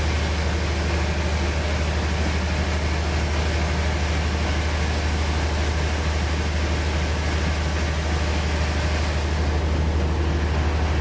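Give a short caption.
Large sawmill band saw running and cutting through a gayam log, a loud, steady drone with a deep hum underneath and a hiss of the blade in the wood.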